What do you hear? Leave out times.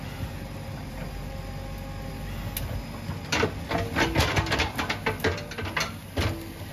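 JCB 3DX backhoe loader's diesel engine running steadily while its backhoe bucket works through brick-and-earth rubble.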